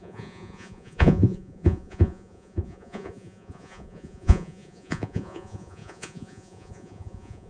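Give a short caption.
Kitchen clatter: dishes and cutlery clinking and irregular knocks of things set down on a counter and a drawer being handled.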